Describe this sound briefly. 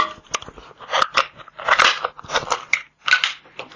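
A metal can being crumpled and squeezed close to a binaural microphone.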